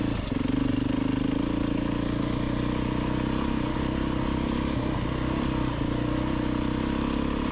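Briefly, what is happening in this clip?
Beta 350 RR dirt bike's four-stroke single-cylinder engine running at a fairly steady pitch under light, even throttle while riding a trail, with a few brief knocks along the way.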